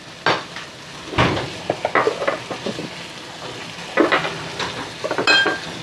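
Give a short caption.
A spatula scrapes and knocks in a frying pan as a shrimp, hotdog and vegetable stir-fry is stirred, over a steady sizzle.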